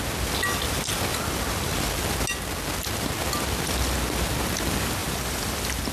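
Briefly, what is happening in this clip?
Metal fork and spoon clinking against the bowl as noodles are stirred and twirled in soup: about seven sharp, briefly ringing clinks.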